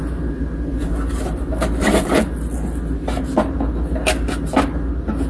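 Scattered light clicks and knocks of handling, over a low steady hum.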